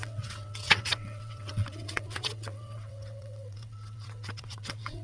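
Pages of a paper planner being turned and handled: scattered soft paper taps and rustles, the sharpest about half a second in, over a steady low hum.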